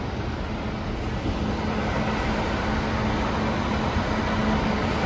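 Motorcoaches idling, a steady diesel rumble with a constant low hum, growing slightly louder partway through and cutting off suddenly at the end.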